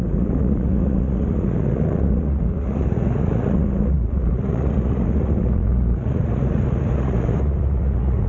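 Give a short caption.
Yamaha XMAX 300 scooter's single-cylinder engine running steadily under way, heard as a continuous low rumble mixed with wind noise on the microphone.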